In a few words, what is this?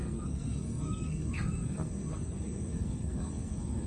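birds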